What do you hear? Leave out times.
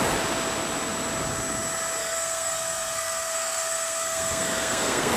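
A radio-controlled model airplane in flight, heard from its onboard camera: a steady electric-motor whine under heavy wind rush.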